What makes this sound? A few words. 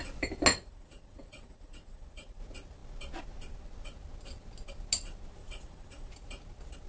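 clock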